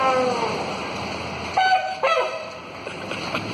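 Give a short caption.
A hand-held horn blown by mouth: one long note that slides slowly down in pitch.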